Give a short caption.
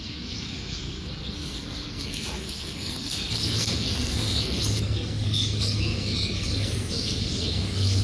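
Outdoor park ambience: many small birds chirping in short, repeated high calls over a low, steady rumble of wind and distant noise.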